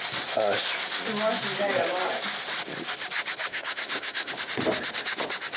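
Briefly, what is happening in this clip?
Blanket fabric rubbed hard against itself between the hands, scrubbing stain cleaner into an old blood stain.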